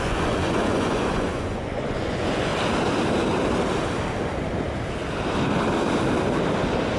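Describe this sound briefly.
Strong wind buffeting the microphone, mixed with surf washing onto a beach.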